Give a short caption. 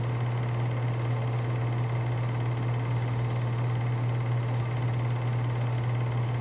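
8mm film projector running: a steady motor hum with a mechanical whirr that does not change.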